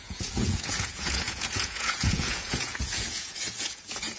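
Paper and cardboard packaging rustling and crinkling as fireworks packs are shifted around in a box, with a few soft knocks.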